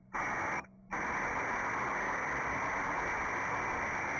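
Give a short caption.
Spitfire Mk IX's Rolls-Royce Merlin V12 engine at full power for the takeoff run and climb, heard with heavy wind rush on a camera mounted on the airframe.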